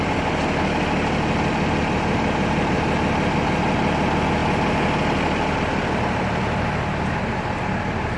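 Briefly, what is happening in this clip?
Steady mechanical drone like an idling engine: an even low hum with a steady higher tone over it, holding level without change.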